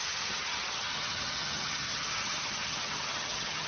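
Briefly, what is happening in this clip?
Water poured into a hot pot of sautéed rice and vegetables for pulao hisses and sizzles loudly.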